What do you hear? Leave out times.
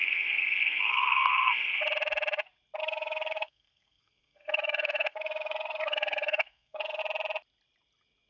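Croaking animal calls.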